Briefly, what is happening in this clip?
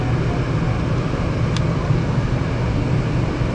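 Ruud Achiever furnace blower running: a steady low hum under a rush of air, with a few light clicks.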